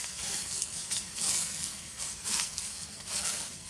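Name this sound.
rustling leaves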